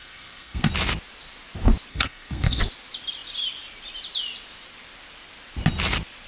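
Several sharp clicks and knocks of small plastic parts being handled as a little wire connector is pushed into a miniature switch box. Faint bird chirps sound in the background.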